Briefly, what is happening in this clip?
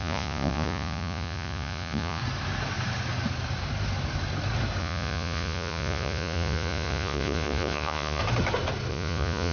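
Off-road vehicle engine running steadily at low speed while crawling over rocky trail.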